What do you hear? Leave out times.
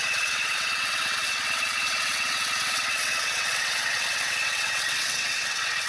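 144F single-cylinder four-stroke motorized-bicycle engine running steadily with a metallic ringing. The owner puts the ringing down to play in the crankshaft, at either the big end or the small end of the connecting rod.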